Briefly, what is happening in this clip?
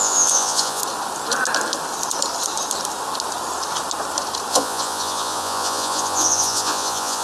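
Small tit pecking and scrabbling at a mesh bag of peanuts and on the wooden perches: irregular sharp taps and clicks, sometimes in quick runs.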